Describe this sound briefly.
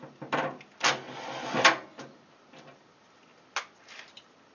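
Cordless screw gun driving a screw into a tankless water heater's sheet-metal front panel.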